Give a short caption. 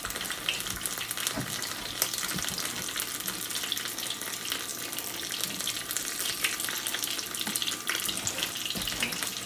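Folded birria taco frying in shallow grease in a nonstick skillet: a steady sizzling hiss with many small crackles and pops.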